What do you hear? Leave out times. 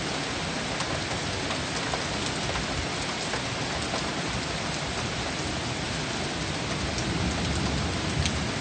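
Steady rain falling during a thunderstorm.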